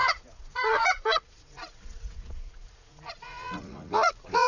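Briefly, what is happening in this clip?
Canada geese honking, many short overlapping calls from a flock coming in over decoys.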